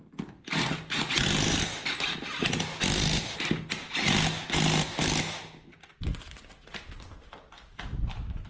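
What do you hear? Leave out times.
Cordless impact wrench hammering the wheel nuts onto an ATV wheel.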